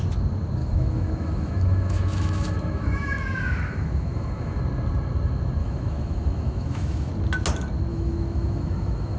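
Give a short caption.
Gloved hand and a hand tool scraping and loosening soil from the roots of a ficus bonsai, a low scratchy noise, broken by three sharp clicks.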